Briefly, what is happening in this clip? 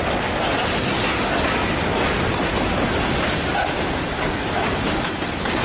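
Loaded freight hopper cars rolling past close by, their wheels clattering over the rail joints.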